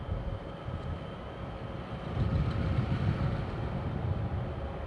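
Diesel-electric locomotive running as it creeps toward the listener, a deep pulsing engine rumble with faint steady whining tones above it, growing somewhat louder about halfway through.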